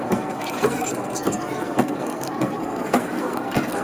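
Eizan Cable funicular car climbing its track, heard from inside the cabin: a steady rattling run with short clicks about twice a second, sped up fourfold.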